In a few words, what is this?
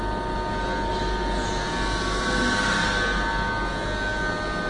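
electrical hum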